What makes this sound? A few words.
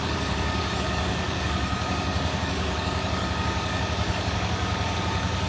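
locomotive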